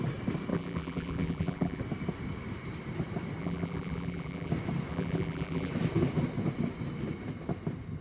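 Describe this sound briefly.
Bogie tank wagons of a freight train rolling past, their wheels clattering over the rail joints with a thin steady high tone over the rumble.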